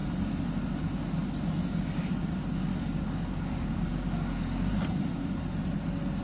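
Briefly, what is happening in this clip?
JCB 3DX backhoe loader's diesel engine running steadily under load as the backhoe arm digs soil, with three short rushes of noise spread through.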